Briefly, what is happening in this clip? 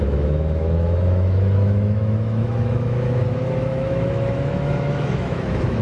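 Tuk-tuk engine heard from inside the open cab as it pulls away.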